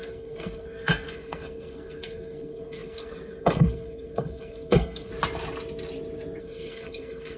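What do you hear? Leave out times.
Wooden spoon stirring thick yogurt-and-spice marinade through chicken pieces in a stainless steel mixing bowl: wet squishing with a few sharp knocks of the spoon against the bowl. A faint steady hum sits underneath.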